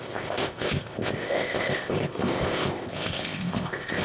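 Plastic shrink wrap being peeled and torn off a cardboard trading-card hobby box: faint crinkling with a few sharp crackles.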